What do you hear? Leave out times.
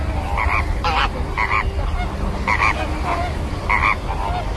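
Flamingos honking.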